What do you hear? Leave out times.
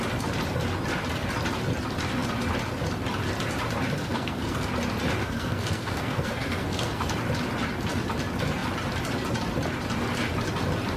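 Belt-driven metal shaper running, its ram stroking back and forth as the tool cuts metal, with steady mechanical clatter and clicking from the machine and its flat-belt line-shaft drive.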